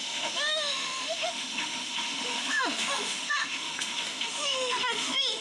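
Steady rain, with a child's frightened cries and whimpers in short rising and falling wails over it.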